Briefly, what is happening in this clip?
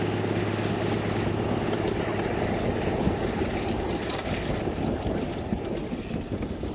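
Diesel train on a 760 mm narrow-gauge railway approaching.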